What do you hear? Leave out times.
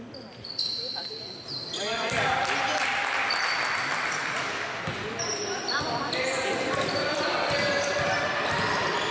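Basketball game in a sports hall: the ball bouncing on the wooden court, players' voices and shouts echoing, and many short high squeaks from sneakers on the floor.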